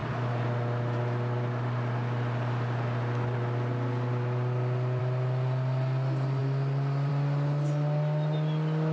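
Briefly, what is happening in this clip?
Engine of a turbocharged Maruti Suzuki Esteem heard from inside the cabin while driving at speed, its revs climbing slowly and steadily.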